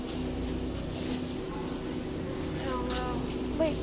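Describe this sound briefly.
Steady low hum of a supermarket's produce section.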